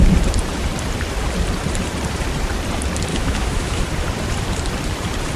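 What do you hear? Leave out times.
Steady forest rain falling, with scattered individual drops ticking through the hiss.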